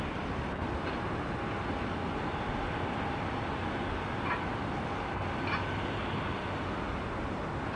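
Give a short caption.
Boeing 737-700's CFM56-7B turbofan engines at takeoff power.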